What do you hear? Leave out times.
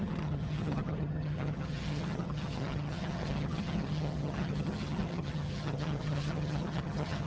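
Outboard motor of a jon boat running steadily under way, with a constant low hum, while wind buffets the microphone and water spray splashes against the hull.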